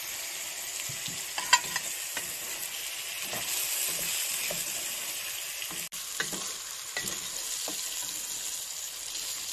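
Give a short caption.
Chopped onions and chicken pieces sizzling in hot oil in a stainless steel pot, with a wooden spatula stirring and scraping against the pot.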